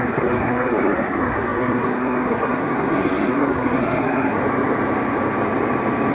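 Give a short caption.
Steady driving noise inside a car's cabin at road speed: tyres on asphalt, wind and engine blending into an even rush.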